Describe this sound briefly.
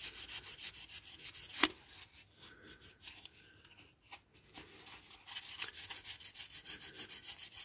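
A multi-grade nail buffer block rubbed in quick, even back-and-forth strokes over a clear plastic model-car window unit, using the buffer's third grade to sand scratches out of the plastic.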